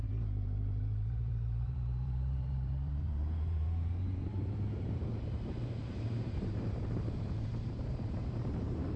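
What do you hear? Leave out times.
Vehicle engine running under way, its pitch rising and falling with throttle and gear changes, over a steady rushing noise.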